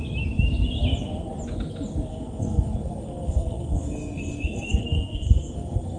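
Birds calling: wavering whistled phrases and many short falling chirps, with a thin steady high insect-like whine, over low rumbling noise broken by a few dull thumps.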